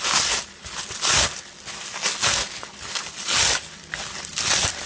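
Plastic bubble wrap rustling and crinkling as it is unwound by hand, in swells about once a second.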